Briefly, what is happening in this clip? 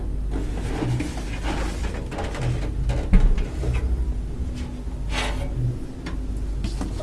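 Handling noise from a steel desktop PC case and its mesh dust filter: rustling, scraping and light knocks of the metal panel and filter.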